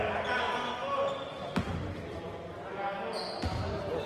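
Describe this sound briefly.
Basketball bouncing on a hardwood gym floor, a few separate echoing bounces, with players' and spectators' voices calling out and short sneaker squeaks.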